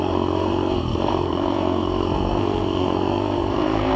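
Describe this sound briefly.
Pit bike's single-cylinder four-stroke engine being ridden hard, revving up and dropping back again and again as it accelerates, shifts and slows for the turns.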